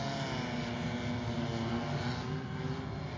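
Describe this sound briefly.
Engines of off-road racing vehicles running hard on a muddy dirt track, droning steadily with their pitch rising and falling as they rev.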